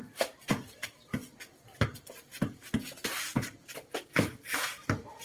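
A series of irregular sharp clicks and knocks, about two a second, with two short hissing noises in the middle.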